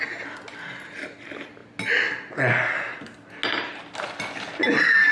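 A metal spoon clinking against a glass bowl a few times, with one sharp clink about three and a half seconds in. There is open-mouthed laughing and gasping through mouthpieces that hold the lips apart, loudest near the end.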